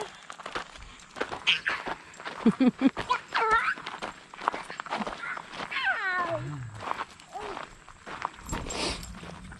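Footsteps crunching on a gravel road, with a toddler's wordless vocal sounds: short high calls about three and a half seconds in and a long falling whine a couple of seconds later.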